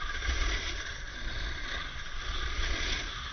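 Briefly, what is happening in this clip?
Skis carving turns down freshly groomed corduroy snow.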